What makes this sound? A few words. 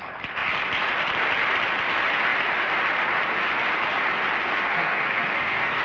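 audience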